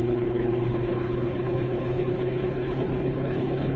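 Glas Goggomobil's two-stroke twin-cylinder engine running steadily as the car drives along, heard from inside the small cabin.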